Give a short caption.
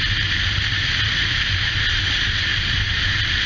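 Motorcycle cruising at highway speed: steady wind rush over the bike-mounted camera's microphone, with the engine's low, even drone underneath.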